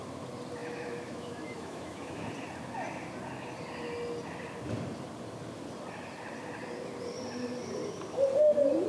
Saint-Martin-de-Ré, France - The very peaceful mood of a french village during a sunday morning
In the center of Saint-Martin-De-Ré, near the church.
From 0:00 mn to 2:30 mn, strictly nothing is happening and it's so peaceful (and also important to record it, even if there's nothing).
2:30 mn : bells are ringing nine.
After this, birds are excited. You can hear : Jackdaws, Common Wood Pigeons, European Turtle Doves, Common Swifts.
5:20 mn : bells are ringing again.
Beautiful and so so quiet.